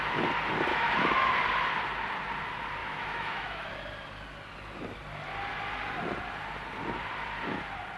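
Howling blizzard wind, a rushing noise that swells and fades in gusts with a whistling tone rising and falling in pitch.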